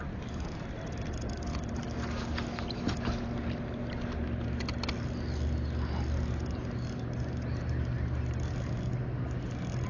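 Kayak moving through calm water: a steady low rumble with water lapping at the hull, and scattered small clicks and ticks.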